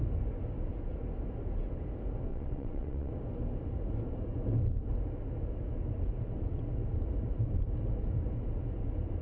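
Steady road and engine noise of a moving car, heard from inside the cabin. It drops off abruptly near the end, giving way to quieter outdoor sound.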